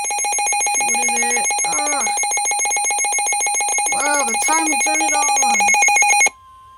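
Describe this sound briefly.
Weather alert radio going off for a severe thunderstorm warning: a loud, rapidly pulsing alarm.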